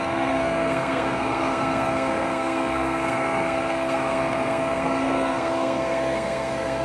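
Heavy-lift mobile cranes' diesel engines and hydraulic pumps running steadily under load while hoisting: a continuous mechanical drone with a steady whine over it.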